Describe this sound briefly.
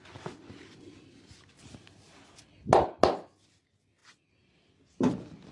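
Hands massaging a person's head, neck and shoulders: soft rubbing and light taps.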